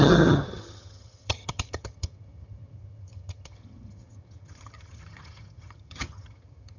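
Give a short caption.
Short food-preparation sounds from a steak sandwich being assembled on a wooden board.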